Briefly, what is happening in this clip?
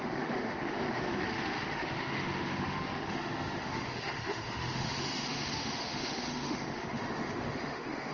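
JCB 3DX backhoe loader's diesel engine working under load.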